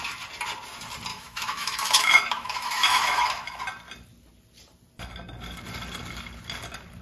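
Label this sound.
food plating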